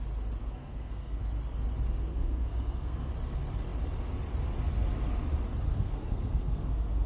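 Winnebago Ekko camper van driving, a steady low rumble of engine and road noise that grows a little louder near the end.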